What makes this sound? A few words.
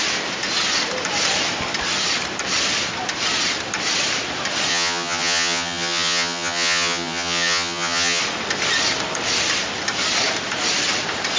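machine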